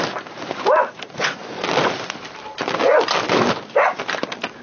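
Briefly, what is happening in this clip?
Dog barking at dolphins, a few separate sharp barks, with short rushing bursts of noise between them.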